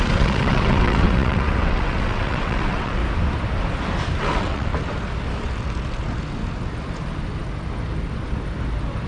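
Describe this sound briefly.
Steady city street traffic: engines and tyres of passing vehicles.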